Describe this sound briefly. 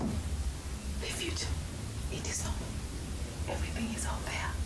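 Soft, half-whispered speech in short bursts with sharp hissing s sounds, over a low steady hum.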